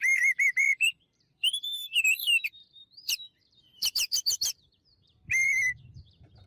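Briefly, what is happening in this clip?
Oriental magpie-robin (kacer) singing loudly.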